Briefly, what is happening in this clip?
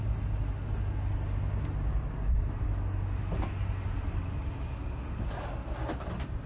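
Steady low outdoor rumble.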